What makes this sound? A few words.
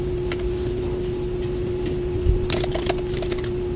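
keyboard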